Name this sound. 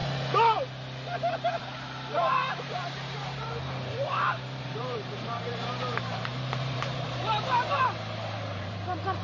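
truck engine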